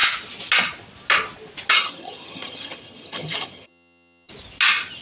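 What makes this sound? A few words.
spoon and pan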